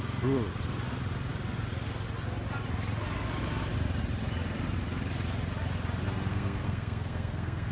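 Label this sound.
engine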